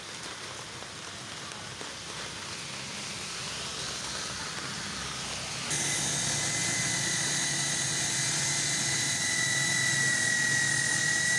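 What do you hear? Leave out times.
Corded electric drill running at speed, drilling into a metal frame.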